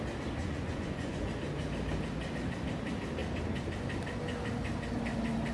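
Small gas engine of a 12-inch-gauge ride-on trolley car running steadily as the car approaches, growing a little louder near the end, with a quick run of light clicks from about two seconds in.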